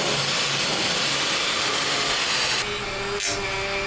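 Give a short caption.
Angle grinder spinning a wire brush wheel against the painted metal base of a milling machine, stripping off old paint in long continuous passes with a steady whine.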